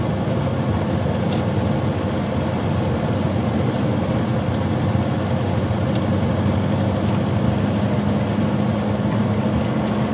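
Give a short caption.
Car driving on the road, heard from inside the cabin: a steady rumble of engine and tyre noise.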